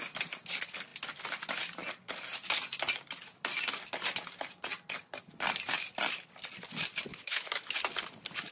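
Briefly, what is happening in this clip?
Hand shovels scraping over dirt and rubble and dumping broken bricks and debris into a metal wheelbarrow: a steady run of irregular scrapes, clinks and clatters.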